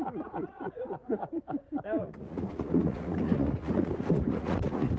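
A man's voice briefly, then a steady outdoor rustle with many quick taps: footsteps and gear of armed police officers moving in fast, with wind on the microphone.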